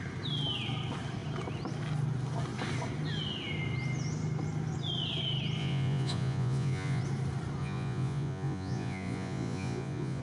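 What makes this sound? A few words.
monkey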